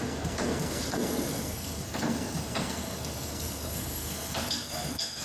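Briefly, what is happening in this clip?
Building construction site noise.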